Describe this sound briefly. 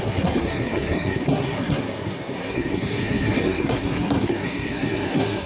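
Express passenger train coaches rolling past at speed, their wheels clacking over rail joints with a steady rumble.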